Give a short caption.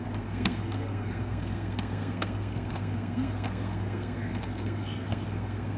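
Scattered light metallic clicks and ticks of a precision Phillips screwdriver and tiny screws while the screws are taken out of an iPhone 5C's internal plate, over a steady low hum.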